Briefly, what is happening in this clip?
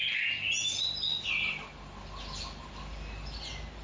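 A chestnut-capped thrush (anis kembang) singing in a cage: bursts of quick, varied whistled phrases with short pauses between them. The bird is singing freely just after its moult.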